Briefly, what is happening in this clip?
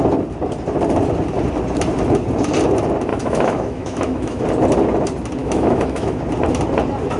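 Shonan Monorail 5000-series suspended monorail car running at speed, heard from the front of the car. Its rubber tyres and motors inside the overhead box-girder track make a steady running rumble, with occasional short clicks and knocks.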